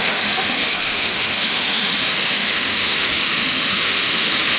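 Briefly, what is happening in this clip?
Several battery-powered toy trains running on plastic track: a steady whirring hiss from their small motors and wheels.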